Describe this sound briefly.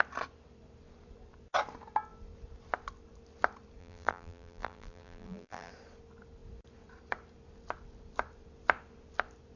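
Knife chopping canned chicken into small pieces on a cutting board.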